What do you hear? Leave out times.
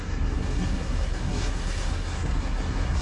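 Steady low rumble of background noise.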